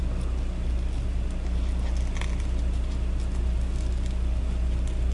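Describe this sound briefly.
A steady low hum, with a few faint clicks scattered through it from small scissors snipping at the edge of a paper card.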